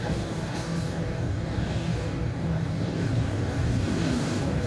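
Double-stack container well cars of a freight train rolling past at close range: a steady, loud rumble of steel wheels on rail.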